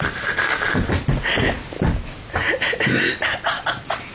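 Muffled rustling, scraping and bumping of a phone's microphone rubbing against clothing: irregular clicks and scuffs with a few dull thumps near the middle.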